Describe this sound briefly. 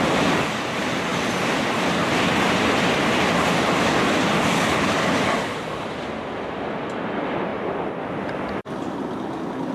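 Tokaido Shinkansen N700-series train pulling slowly into the platform.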